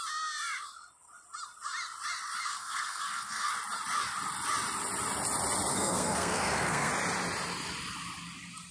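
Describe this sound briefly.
A roosting flock of American crows cawing, many birds calling over one another in rapid runs of harsh caws.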